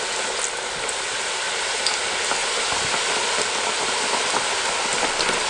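Mathri (flour-dough strips) deep-frying in hot oil: a steady sizzle with a few small pops, growing slightly louder.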